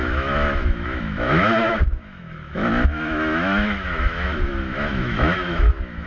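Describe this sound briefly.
Motocross motorcycle engine at race pace, heard close from the rider's helmet, its pitch rising and falling again and again as the throttle opens and shuts and the gears change.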